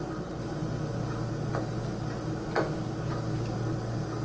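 Room tone with a steady low hum, broken by a faint click a little under two seconds in and a sharper click just under three seconds in.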